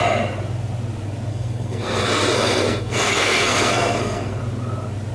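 A man breathing hard while straining in a flexed bodybuilding pose: one loud breath at the start, then two more back to back in the middle.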